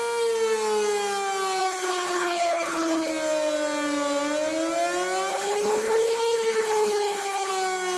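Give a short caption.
Sentry 15V1T single-tone rotating tornado siren sounding the attack signal in a routine test.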